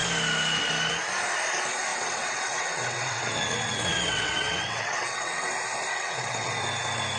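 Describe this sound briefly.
Electric jigsaw running and cutting through a wooden board: a steady motor whine over the rattle of the reciprocating blade, the pitch sagging now and then as the blade bites.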